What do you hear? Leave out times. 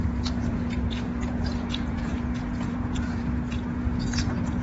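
A child chewing food slowly, with scattered short wet clicks and smacks of the mouth, over a steady low hum.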